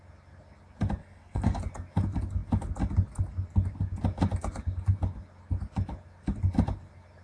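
Typing on a computer keyboard: a run of quick, uneven key clicks starting about a second in and stopping about a second before the end.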